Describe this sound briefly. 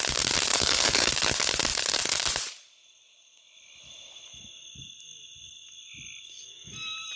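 Ground fountain firework with a whistle burning.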